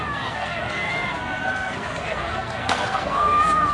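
Track-meet spectators shouting and cheering during a hurdles race, several voices overlapping. One long drawn-out yell starts in the last second as the cheering grows louder.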